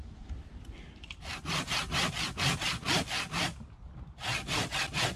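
Saw cutting through a block of makukha (pressed sunflower-seed cake) for carp bait: quick rasping strokes, about four a second, in two runs with a short pause a little after the middle.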